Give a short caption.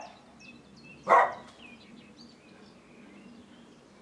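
A dog barking over and over.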